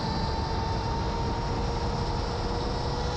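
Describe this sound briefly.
A DIY electric motorcycle accelerating.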